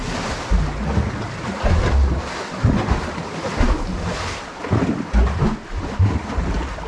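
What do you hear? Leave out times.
Choppy lake water lapping and splashing against a sandstone cliff and a sea kayak's hull, in uneven surges, with wind buffeting the microphone.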